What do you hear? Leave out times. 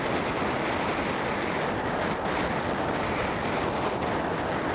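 Steady wind and road noise of a car driving along, an even rushing sound with no clear engine note.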